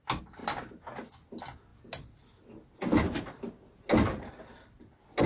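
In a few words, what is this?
chain hoist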